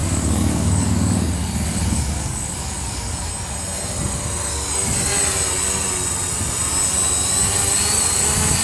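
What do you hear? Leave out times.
Witespy quadcopter's electric motors and propellers whining steadily as it hovers and flies, the pitch rising and falling now and then as the throttle changes.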